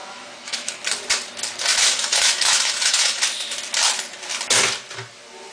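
Plastic 3x3 Rubik's cube being turned fast by hand: a quick run of clicking, clacking layer turns, ending with one louder knock about four and a half seconds in.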